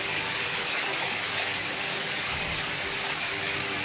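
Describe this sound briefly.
A steady, even hiss with a few faint clicks.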